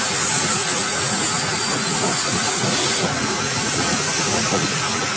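Metal lathe running with a cutting tool taking a cut across the face of a spinning metal disc. The cut makes a steady hiss, which grows a little brighter about three seconds in.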